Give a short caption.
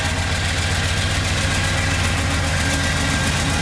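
Diesel-electric freight locomotives working under power as they approach and pass, a deep steady engine drone that slowly grows louder.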